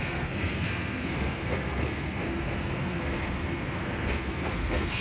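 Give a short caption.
Passenger train crossing the Pamban rail bridge, heard from inside a coach: a steady rumble of wheels on rails with repeated sharp clicks from the rail joints.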